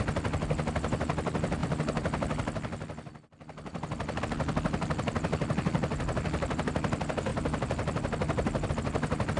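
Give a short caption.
Multirotor drone's propellers and motors running: a loud, steady buzz with a thin high whine on top.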